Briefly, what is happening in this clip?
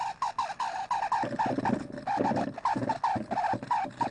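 A wet rock being scrubbed by hand with a polishing tool in quick back-and-forth strokes.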